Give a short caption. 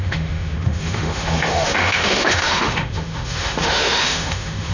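Handling noise.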